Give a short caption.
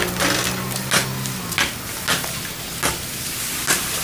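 Basketball bouncing on pavement as it is dribbled.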